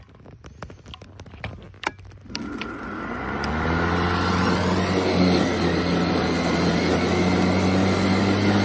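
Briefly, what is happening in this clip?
A few sharp clicks.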